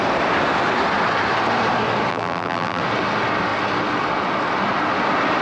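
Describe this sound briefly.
Wind and road noise from riding a bicycle along a road, with a heavy truck with a flatbed trailer overtaking.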